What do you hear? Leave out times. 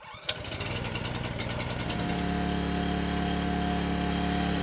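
Engine of a hydraulic log splitter running steadily.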